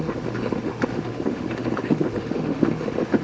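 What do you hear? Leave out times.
Pots bubbling on the stove: a milk-and-cream mixture being heated to curdle into ricotta, with pork boiling alongside, a steady crackling simmer full of small pops.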